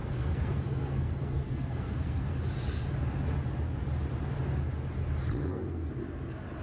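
Lowered C110-generation Nissan Skyline sedan's engine idling through its exhaust: a steady low rumble. Brief hissing bursts come about three seconds in and again about five and a half seconds in.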